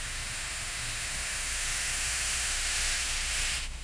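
Fine sand hissing as a comb-like rake is dragged through it in one long continuous stroke, growing a little louder and brighter, then stopping suddenly near the end.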